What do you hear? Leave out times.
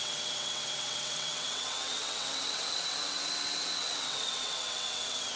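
Supercharged methanol 540-cubic-inch big-block Chevy V8 running on an engine dyno, its 8-71 Roots blower giving a loud high whine over the engine note.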